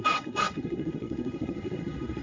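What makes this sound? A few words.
motorcycle horn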